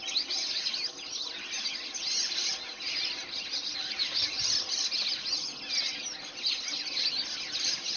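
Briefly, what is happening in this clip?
A flock of red-cowled cardinals calling together, a dense, continuous chatter of overlapping high chirps and squeaky notes.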